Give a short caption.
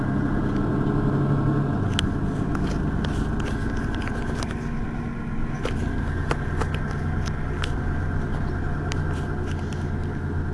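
Mercedes-Benz Citaro city bus's rear-mounted diesel engine idling while the bus stands still, a steady low running note that shifts a little now and then, with scattered small clicks over it.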